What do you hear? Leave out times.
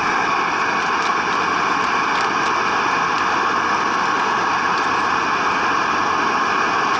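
Alpkit BruKit gas stove burning steadily at full flame on a gas canister, heating water for a brew: a loud, even roar.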